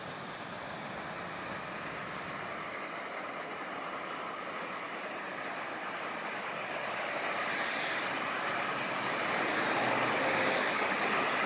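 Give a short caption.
Reading & Northern 425, a 1928 Baldwin steam locomotive, approaching, its noise growing steadily louder.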